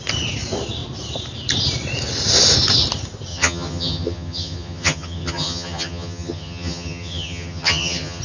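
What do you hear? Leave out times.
Close-up eating sounds of a man chewing pork barbecue and rice eaten by hand, with sharp lip smacks and mouth clicks scattered throughout. Birds chirp in the background.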